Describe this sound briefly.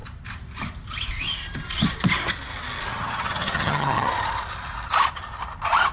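Electric RC buggy driving on a rubberized surface.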